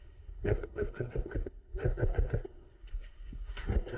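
Airsoft guns firing in three rapid full-auto bursts, each a fast run of sharp shots.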